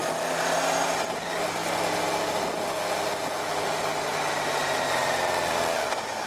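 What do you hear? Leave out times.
Motorcycle engine heard on board, running loud and steady with its pitch rising and falling again and again as it accelerates and eases off in traffic.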